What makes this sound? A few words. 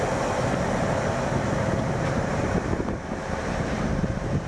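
maintenance train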